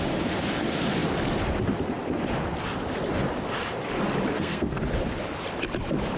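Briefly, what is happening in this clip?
Ocean surf breaking and water rushing around a kayak as it is paddled out through the waves, with wind buffeting the microphone.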